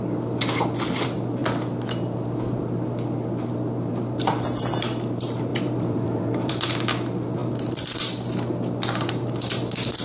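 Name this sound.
crab shell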